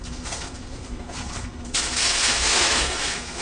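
Tissue paper rustling and crinkling as a sneaker is pulled from its shoe box. It gets much louder about halfway through, and a single sharp knock comes near the end.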